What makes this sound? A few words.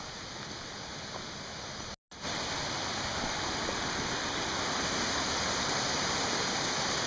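stream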